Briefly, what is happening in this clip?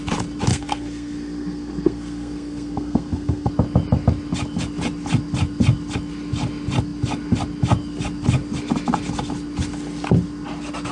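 Leather sheath being rubbed by hand as cream is worked into it, a continuous scrubbing and rubbing.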